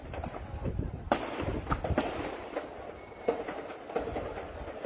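Distant gunfire: irregular shots cracking and echoing, the loudest about a second in.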